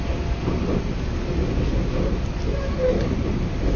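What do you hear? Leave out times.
Two-car Kintetsu electric commuter train running along the track, heard from inside the front cab: a steady rumble of wheels on rail with the car body's running noise.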